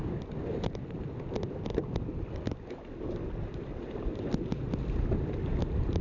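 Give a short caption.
Wind buffeting the microphone of a camera on a windsurf board, with water rushing and splashing and frequent sharp clicks and knocks.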